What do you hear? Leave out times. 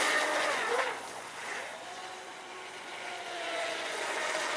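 Miss Geico electric RC racing boat running fast across a pond: a steady motor whine over the hiss of its hull and spray.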